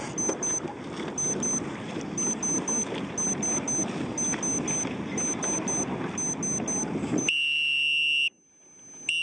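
Wind and water noise with short high beeps in quick groups from a race countdown timer, then a loud steady horn blast about seven and a half seconds in as the dinghy race start signal, and a second blast near the end.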